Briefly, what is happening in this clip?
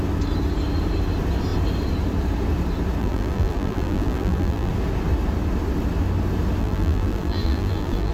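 Car cabin road noise at highway speed: a steady low rumble of engine and tyres.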